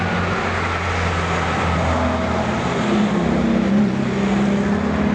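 Engines of vintage cars driving past one after another at low speed. A low engine note gives way to a higher one about two seconds in as the next car comes up.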